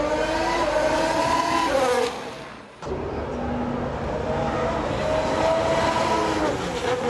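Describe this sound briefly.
Formula 1 cars' turbocharged V6 hybrid engines passing close by through a slow corner, one after another, each note falling as the car shifts down and rising again as it accelerates away.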